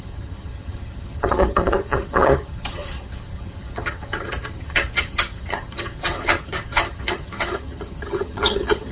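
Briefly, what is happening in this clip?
Light metal clicks and taps of hardware being threaded by hand into plywood.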